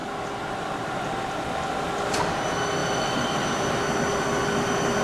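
SMTW H163 plain cylindrical grinder running, its hydraulic system and motors making a steady hum that grows slowly louder. About two seconds in there is a sharp click, after which a few high steady whines join the hum.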